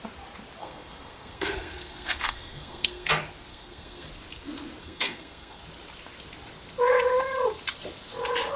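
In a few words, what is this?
cat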